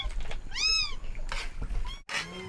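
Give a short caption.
A cat meowing: a run of short, high arched meows in two quick clusters of several calls each.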